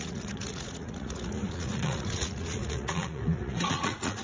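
Handling of a thick plastic bag of cream cheese and a metal steamer pot: rustling and a few short knocks, the loudest between about two and four seconds in, over a steady low hum.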